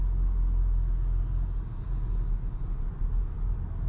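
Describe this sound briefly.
Cabin sound of a Cupra Formentor VZ5 under way at cruising speed: a steady low rumble from its five-cylinder engine mixed with tyre and road noise.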